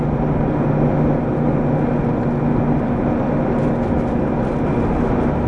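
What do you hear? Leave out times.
Mitsubishi Fuso PDG-AA273KAN city bus under way, heard from inside the cabin: a steady engine drone over road noise.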